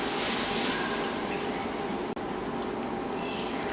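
Grooming scissors snipping hair at the edge of a West Highland terrier's ear: a scatter of faint, quick snips over a steady background hiss.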